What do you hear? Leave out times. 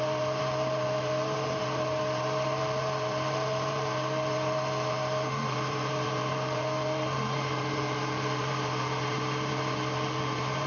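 1997 GMC C7500 digger derrick truck running steadily with its hydraulics working the boom and auger: a constant hum with steady tones that change pitch several times as the controls are worked.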